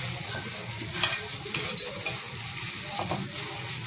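Gloved hand mixing a crumbly masala of crushed fried onion and spices in a glass dish: a crinkly rustle of plastic glove and crumbly mix, with a few sharp crackles.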